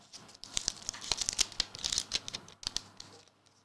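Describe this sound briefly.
Foil wrapper of a Magic.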